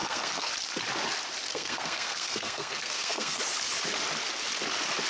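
Dragon boat crew paddling hard: paddle blades striking and pulling through the water with continual splashing and sloshing, heard from inside the boat.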